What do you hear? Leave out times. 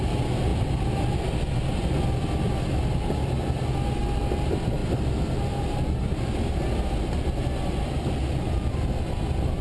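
Steady rushing airflow around a two-seat glider's cockpit and canopy, with heavy wind noise on the microphone, as the glider descends on approach to a field landing.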